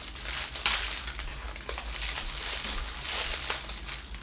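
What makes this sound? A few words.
plastic bag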